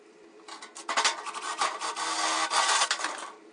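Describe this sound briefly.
Large thin tinplate can being handled and shifted on a steel workbench: irregular knocks, clattering and scraping of sheet metal, with a steady low hum underneath.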